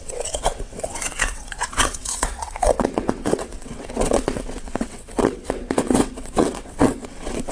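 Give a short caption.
Hard clear ice being bitten and chewed close to the microphone: a dense, irregular run of sharp cracks and crunches.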